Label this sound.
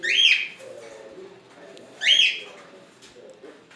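cockatiel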